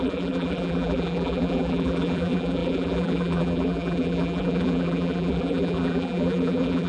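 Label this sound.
kart engine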